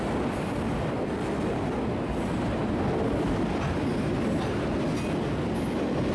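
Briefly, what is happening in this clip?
Steady road noise of a work truck driving with a trailer in tow, heard from inside the cab, with light rattling over the top.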